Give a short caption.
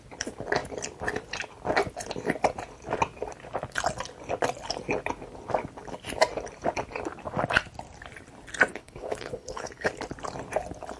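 Close-miked chewing of gummy hamburger jellies: a dense, continuous run of wet clicks and smacks from the mouth.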